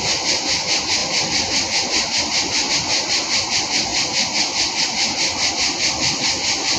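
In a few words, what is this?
insects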